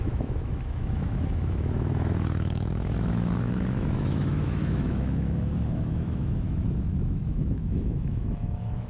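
Wind buffeting the microphone on a fast kick-scooter descent. Passing motorcycle engines sound over it, their pitch rising and falling through the middle and again near the end.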